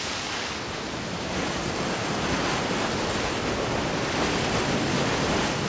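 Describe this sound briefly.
Ocean surf.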